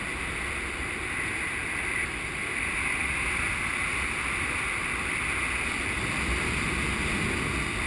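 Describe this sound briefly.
Steady rush of wind over the camera's microphone during a paraglider flight, with a low rumble beneath it.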